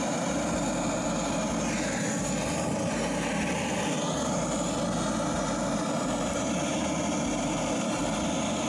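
Handheld butane gas torch burning loudly and steadily, its flame held against firewood to light it.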